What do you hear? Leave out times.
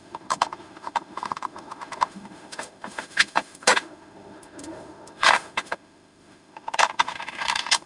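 Irregular hard-plastic clicks, knocks and rattles of a motorcycle air filter and airbox lid being handled and fitted into place, with one sharp, louder knock late on.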